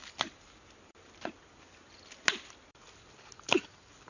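A curved chopping knife striking into dry, hard earth to dig, four sharp chops about a second apart.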